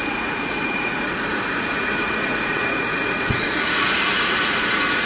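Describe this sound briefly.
Campbell Hausfeld rotary screw air compressor starting direct-on-line and coming up to a steady, loud run, with a high whine over the machine noise.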